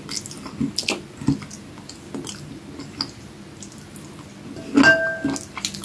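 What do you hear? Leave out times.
Close-up eating sounds of a person chewing chicken afritada and rice eaten by hand: faint, scattered chewing and wet mouth smacks.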